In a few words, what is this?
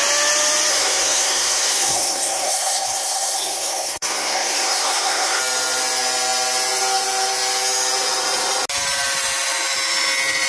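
angle grinder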